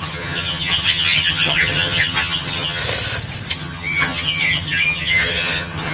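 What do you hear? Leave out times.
Sticks and cassava roots being handled and laid on a campfire: scattered sharp clicks and snaps from the wood.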